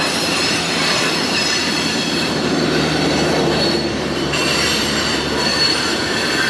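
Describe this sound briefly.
Steel wheels of slow-moving freight cars squealing steadily against curved track, several high tones held over a continuous rail rumble.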